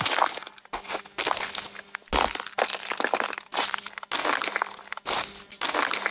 Sound effects > Human sounds and actions
Footsteps in wet gravel and mud 2
Footsteps on wet gravel and mud, recorded in the park.
gravel, step, steps, crunch, squish, splash, feet, footsteps, foot, rain, pebbles, walking, footstep, walk, mud